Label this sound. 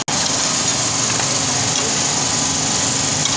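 machinery hum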